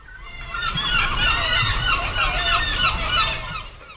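A flock of birds calling, many short honking calls overlapping at once, fading in over the first second and out near the end.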